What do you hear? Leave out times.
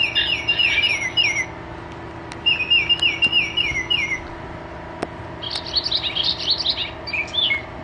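Recorded bird songs and calls from the built-in sound boxes of Wild Republic Audubon plush birds, pressed one after another.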